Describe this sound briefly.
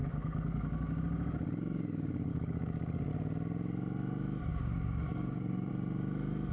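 Triumph Speedmaster's parallel-twin engine running under way, heard from the bike, its note rising and falling several times with throttle and gear changes.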